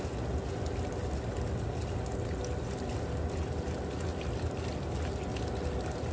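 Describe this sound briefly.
Steady low rumbling background noise with a faint steady hum running through it.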